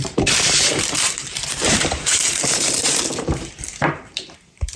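Plastic wrapping crinkling and tearing as a LOL Surprise ball's wrapped layers are pulled open by hand, with a brief pause near the end.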